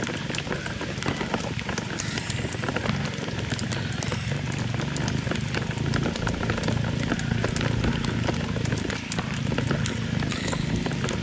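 Rain falling, with many small drop hits pattering throughout over a steady low rumble.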